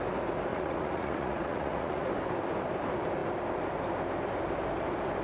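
Cabin noise of a Boeing 747 in flight: a steady, even rush from the engines and the air streaming past the fuselage, heard inside the cabin.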